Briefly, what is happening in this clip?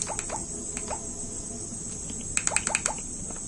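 Keypad buttons of a feature phone clicking as a text message is typed by multi-tap.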